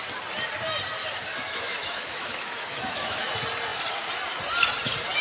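A basketball dribbled on a hardwood court amid steady arena crowd noise, with scattered short high squeaks and calls from the players. It gets louder about four and a half seconds in.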